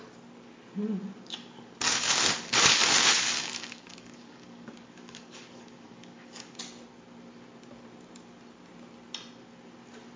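A plastic bag rustling loudly for about two seconds, starting about two seconds in. Faint scattered clicks of crab and shrimp shells being picked apart by hand follow.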